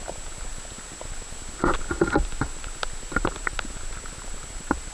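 Underwater sound heard through a camera: a low rumble of moving water with irregular clicks and knocks, several in a cluster about two to four seconds in, over a faint steady high whine.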